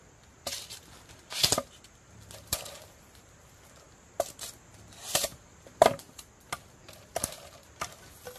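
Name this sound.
chopping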